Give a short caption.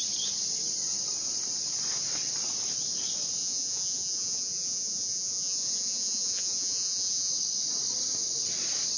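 Steady high-pitched chorus of forest insects, an unbroken shrill drone, with a few faint clicks.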